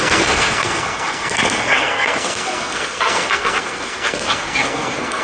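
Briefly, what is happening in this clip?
A police sniffer dog panting, with plastic sacks rustling and a few sharp knocks as containers are set down on a concrete floor.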